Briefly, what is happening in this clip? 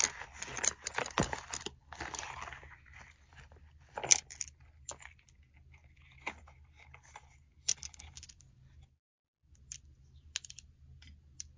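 Close-up handling of small craft items: scattered clicks and taps of clay charms and fingernails against a glass dish, with bursts of scratchy rustling.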